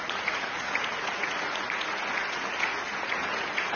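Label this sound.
applause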